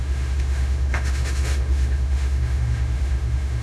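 Hands rubbing and working through thick natural hair, a light scratchy rustling with a short click about a second in, over a steady low hum.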